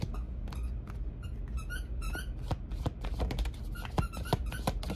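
A squeaky rubber pet toy being squeezed and chewed: short squeaks in quick succession from about two seconds in, among many small clicks.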